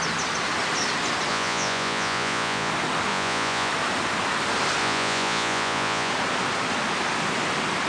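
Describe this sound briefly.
Steady, even outdoor background hiss.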